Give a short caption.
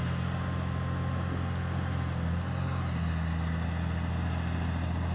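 Diesel engine of a Komatsu PC350LC long-boom excavator running steadily under working load, a constant low hum with small dips in pitch as the boom and bucket are worked.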